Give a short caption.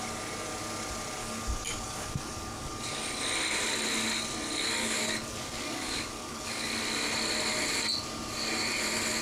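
Wood lathe running with a steady motor hum while a small turning chisel takes light, delicate cuts on a thin spinning spindle of wood.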